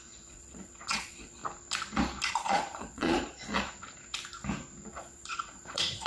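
A person chewing and biting chicken masala eaten by hand, heard as a string of irregular short mouth clicks and smacks.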